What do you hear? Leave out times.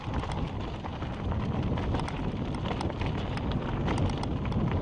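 Mountain bike riding fast down a rocky, gravelly trail: tyres crunching over loose stones and the bike rattling, with many sharp clicks and knocks.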